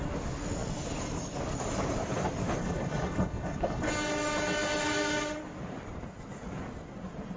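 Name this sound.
train horn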